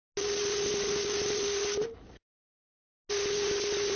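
Air-fed paint spray gun hissing in two bursts of about two seconds each, with a steady low whistle-like tone under the hiss, as enamel is sprayed onto the car body. Each burst cuts off abruptly.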